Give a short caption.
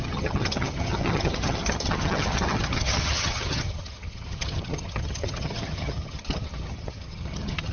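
Mountain bike rattling and jolting steadily over a dirt and grass trail: knobby tyre noise, dense irregular clicks and knocks from the bike, and a continuous low rumble of wind on the bike-mounted camera's microphone.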